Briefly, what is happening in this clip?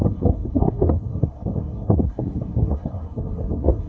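Wind buffeting the microphone: a steady low rumble broken by many short, uneven gusty bumps.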